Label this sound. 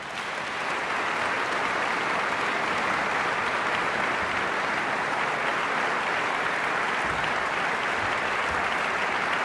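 audience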